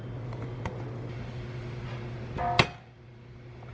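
Metal motorcycle wheel parts handled on a workbench: a few light clicks, then one loud, ringing metallic clank nearly three seconds in as the aluminum rim and star hub are set down, over a steady low hum.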